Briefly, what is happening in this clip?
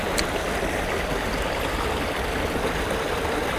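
Water of a shallow rocky creek flowing steadily over stones.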